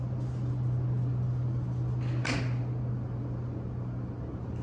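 Golf iron striking a range ball off a driving-range mat: one sharp crack about two and a half seconds in, over a steady low hum.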